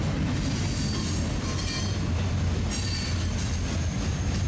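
CSX freight train's cars rolling slowly past, a steady rumble of steel wheels on rail, with a few faint high-pitched wheel squeals.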